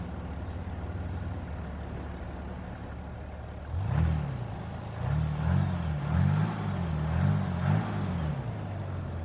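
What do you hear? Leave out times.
2024 BMW X5 facelift xDrive30d's 3.0-litre straight-six turbodiesel idling at the exhaust, with short throttle blips.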